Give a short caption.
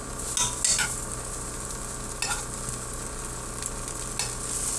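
Butter sizzling in a metal skillet as halved sub rolls toast.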